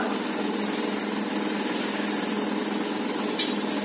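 A steady motor drone with a constant low hum that holds an even level throughout, with a faint voice at the very start.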